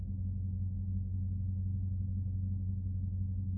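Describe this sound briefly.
Steady low drone of a car idling, heard inside the cabin, with a constant hum and no changes in pitch.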